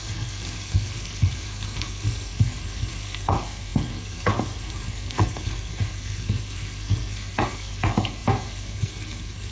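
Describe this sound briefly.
Diced vegetables and scrambled egg sizzling steadily in a hot non-stick frying pan while a wooden spatula stirs them.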